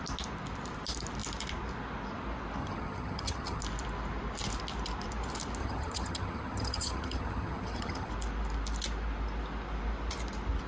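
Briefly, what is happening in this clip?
Small tools and fingers working on the opened iPhone X: scattered light clicks, taps and scrapes of metal and plastic on the phone's parts, over a low steady hum.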